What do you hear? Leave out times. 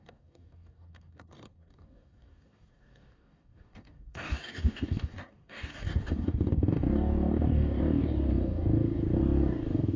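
Kawasaki KFX400 quad's single-cylinder four-stroke engine: a few knocks.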